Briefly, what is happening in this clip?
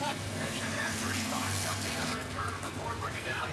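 Engines of hobby stock race cars running as they circle a dirt oval, a steady drone with a few louder rushes as cars pass. Crowd voices chatter over it.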